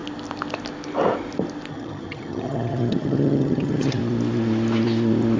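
Soft squishing and light clicks of a spatula lifting a slice of baked lasagne from a glass baking dish. About halfway through, a steady low hum starts and holds.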